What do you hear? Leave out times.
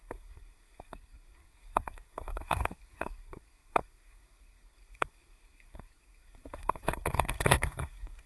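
Mountain bike rattling and clattering as it rolls down a rough dirt trail, in bursts of rapid knocks over the rough stretches with quieter spells between, over a low wind rumble on the microphone.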